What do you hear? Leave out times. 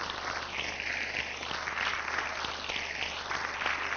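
Large audience applauding steadily.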